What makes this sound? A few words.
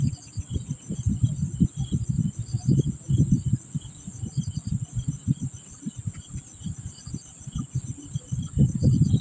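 insects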